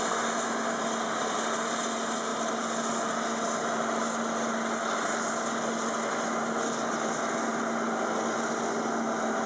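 Claas Jaguar 860 self-propelled forage harvester chopping maize: a steady drone of engine and chopping machinery, with one constant hum and no change in level.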